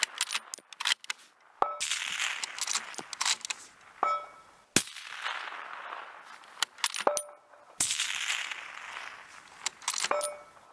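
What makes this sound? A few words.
rifle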